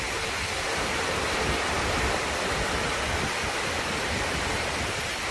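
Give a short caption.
Steady rush of a mountain river's whitewater tumbling over boulders below a stone railway bridge, an even noise with no breaks.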